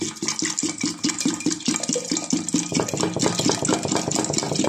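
Water glugging out of the neck of a plastic bottle into an aluminium pressure cooker pot of rice, dal and vegetables, in rapid, even glugs.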